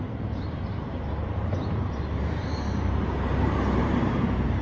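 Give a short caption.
Low, steady rumble of road traffic or a running car engine.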